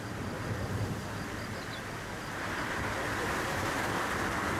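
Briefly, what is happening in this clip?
F-16 fighter jet's engine noise overhead.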